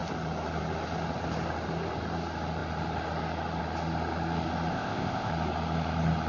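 Engine of a vintage Oliver farm tractor running steadily with a low, even beat.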